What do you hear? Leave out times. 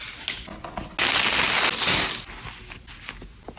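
Unboxing handling noise: a cardboard shipping box and the hard plastic parts of a spin-mop bucket being opened and handled, with sharp clicks and knocks between stretches of scraping and rustling.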